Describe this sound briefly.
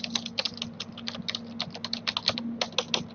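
Computer keyboard typing: quick runs of keystrokes with short pauses between them, over a steady low hum.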